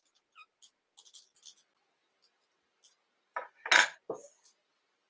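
Small metal clicks and clinks from fly-tying tools and the vise being handled: a few faint light ticks, then a short cluster of louder clinks about three and a half seconds in.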